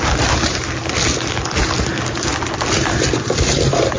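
Crinkling and many small clicks from a costume-jewelry necklace being handled and opened up to its full length.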